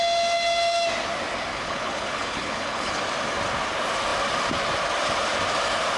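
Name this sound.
train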